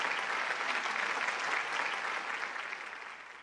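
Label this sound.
applause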